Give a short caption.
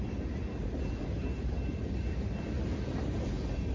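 CSX freight train's cars rolling past close by.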